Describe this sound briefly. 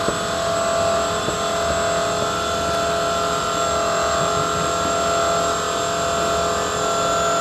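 Electric motor of a Carolift 6900 wheelchair-loading crane running steadily as it lowers a power wheelchair, a steady whine with fixed tones.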